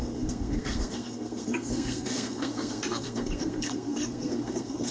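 Close-miked chewing of a turkey sandwich: a bite right at the start, then quiet mouth clicks and smacks scattered through, over a low steady hum.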